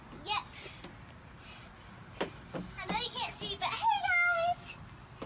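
A young child's voice calling out in short, high-pitched sounds, loudest about two-thirds of the way in, with a few sharp knocks in between.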